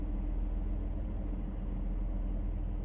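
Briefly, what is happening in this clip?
Peterbilt 389 semi truck's diesel engine running at low speed as the truck creeps forward, a steady low drone heard from inside the cab.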